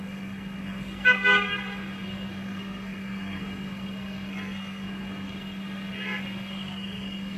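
Vehicle horns honking in street traffic: two short toots about one and a half seconds in, the loudest sounds, then fainter horns later. A steady low hum runs underneath.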